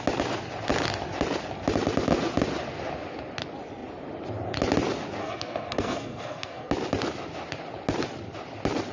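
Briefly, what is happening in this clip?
Fireworks display.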